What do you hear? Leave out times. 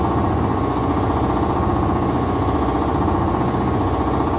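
Primus commercial front-loading washing machines running, a constant machine hum with several steady held tones over a fast low rattle, unbroken throughout.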